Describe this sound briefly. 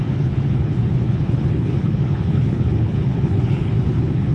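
Steady low rumble inside the cabin of a Boeing 787-10 in flight: engine and airflow noise heard at a window seat. A few short clicks sound over it.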